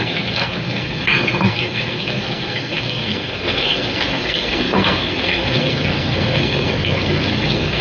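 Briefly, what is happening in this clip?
A spatula scrapes and clanks against a metal wok as chicken pieces are stirred, over a steady sizzle of the chicken frying.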